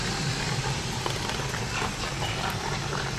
Alnwick Gardens, Alnwick, UK - A canter round the adventure golf course ...
A canter round the adventure golf course ... Alnwick Gardens ... lavalier mics clipped to baseball cap ... background noise ... voices ...